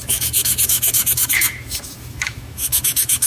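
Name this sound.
marker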